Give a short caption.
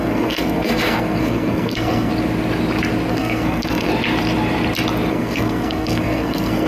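Close-up chewing and lip-smacking of people eating fried fish and rice by hand, with scattered sharp clicks and crunches, over a steady low hum.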